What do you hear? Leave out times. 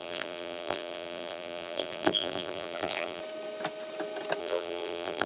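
Irregular light clicks, taps and scrapes of a pry bar and hand tools on a car's steel suspension arm and knuckle, as the arm is forced into line for its bolt, over a faint steady whine.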